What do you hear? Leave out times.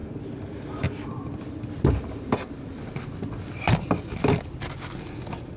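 Handling noise: a few sharp knocks and clicks.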